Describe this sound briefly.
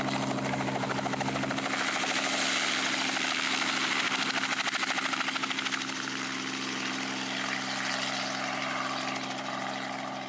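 Small two-blade helicopter running steadily, its engine and rotor going with a constant pitch.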